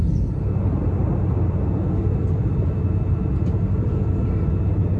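Steady rumble of jet airliner cabin noise, the engines and rushing air heard from inside the passenger cabin; its tone shifts slightly about half a second in.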